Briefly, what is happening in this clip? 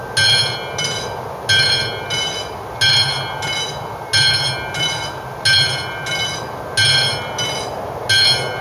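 Mechanical bell of an AŽD 71 level-crossing warning device ringing in a steady, even rhythm of strikes. The crossing is activated, warning of an approaching train.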